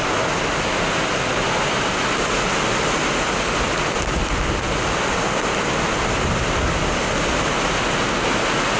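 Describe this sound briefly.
Typhoon-force wind and torrential rain making a steady, heavy hiss.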